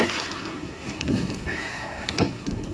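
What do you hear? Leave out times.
Frozen animal water being broken up.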